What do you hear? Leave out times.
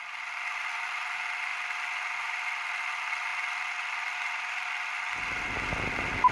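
Hiss of an old archival broadcast recording, narrow and thin like a radio or phone line.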